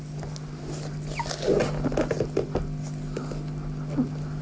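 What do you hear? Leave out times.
Newborn chihuahua puppy giving thin, high squeaks.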